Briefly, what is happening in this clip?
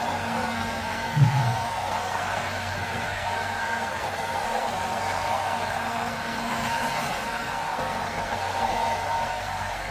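Handheld hair dryer running steadily while drying a wet dog's fur: a steady rush of air with a constant motor hum and whine.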